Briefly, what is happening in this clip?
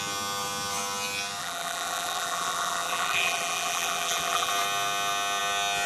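Gold Wahl cordless hair clipper running steadily while cutting short hair up the nape, with short louder passes now and then as the blade works through the hair.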